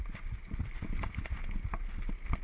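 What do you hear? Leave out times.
Gary Fisher HiFi Pro Carbon mountain bike ridden fast over a muddy dirt trail: tyres rumbling on the ground, the frame and parts rattling and knocking over bumps, and wind buffeting the microphone.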